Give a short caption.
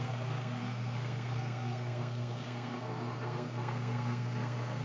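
Rotary floor machine agitating carpet, its motor running with a steady low hum.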